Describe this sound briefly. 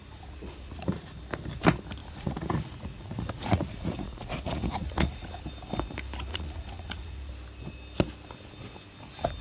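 Irregular handling noise: scattered taps, knocks and rustles as things are moved and rubbed close to the microphone.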